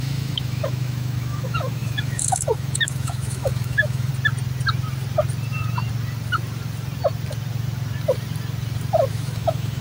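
Grey francolins giving faint, soft short calls while foraging, about two notes a second, each sliding downward, over a steady low hum.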